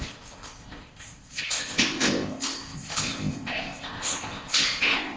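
A parrot making a series of short, raspy vocal sounds, one about every half second to second, the loudest about four and a half seconds in.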